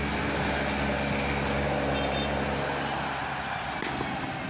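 A steady low hum of several held tones fades out about three seconds in. Then a cricket bat strikes the ball once with a single sharp crack about four seconds in.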